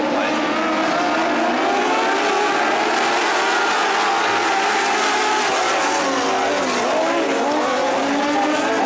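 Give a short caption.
A pack of motorcycle-engined dwarf race cars running laps on a dirt oval. Several engines are heard at once, their pitches rising and falling as the cars accelerate and lift through the turns.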